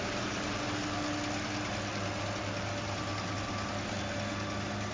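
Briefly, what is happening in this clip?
New Holland T6080 tractor's diesel engine running at steady working revs while it drives a Kuhn FBP round baler-wrapper, a steady low hum.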